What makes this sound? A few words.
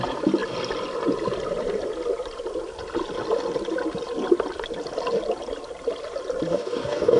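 scuba bubbles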